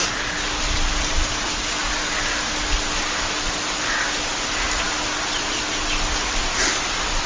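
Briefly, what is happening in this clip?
Steady monsoon rain falling on forest foliage, an even hiss.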